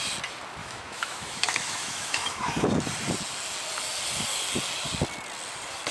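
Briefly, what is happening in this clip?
A BMX bike riding a concrete skatepark bowl: tyres rolling over a steady rushing background, with scattered sharp knocks from landings and pedal or peg strikes. Voices are heard briefly now and then.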